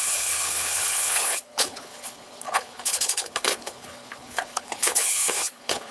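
Cordless drill with a 1/8-inch bit drilling a pilot hole through a plastic golf cart dash into the windshield framing. It runs steadily for about a second and a half and stops abruptly. Clicks and knocks follow, and the drill runs again briefly about five seconds in.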